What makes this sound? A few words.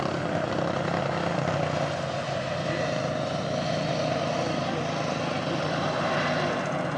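lawn tractor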